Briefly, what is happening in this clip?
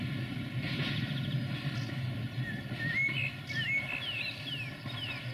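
Songbird calls.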